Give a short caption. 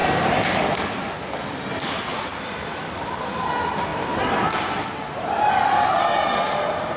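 Ice hockey play in a rink: thuds and slams of the puck and sticks against the boards, with spectators talking and shouting.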